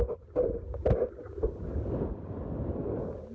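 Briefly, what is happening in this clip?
Muffled underwater surf recorded by a phone's microphone as the phone is tossed around by the waves: a steady low rumble of moving water.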